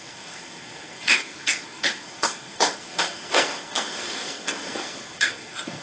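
A run of about a dozen sharp, short clicks made by a person's hands, roughly three a second, starting about a second in.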